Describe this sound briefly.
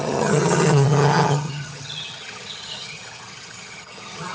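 Male lion roaring.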